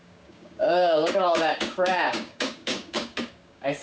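Plastic dirt cup of a Eureka AirSpeed vacuum being emptied into a kitchen garbage can, with several sharp taps and knocks from about a second in. A person's voice runs over the taps.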